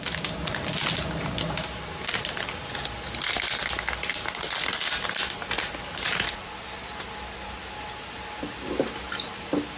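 Crinkling and rustling of something being handled, with a run of sharp crackles between about three and six seconds in, then quieter with a couple of soft taps.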